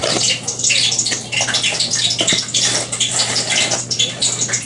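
Hot frying grease crackling and popping steadily as it comes up to frying temperature, ready for the fish to go in.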